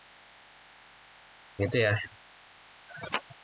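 A man's voice says a short phrase about halfway through, and a brief hiss follows near the end. Otherwise there is only a faint steady room hiss.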